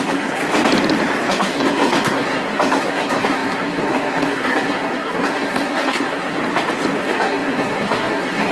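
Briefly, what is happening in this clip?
On-board running sound of a KiHa 47 diesel railcar with its original DMF15HSA diesel engine, travelling at speed: a steady rumble with irregular clacks as the wheels pass over rail joints.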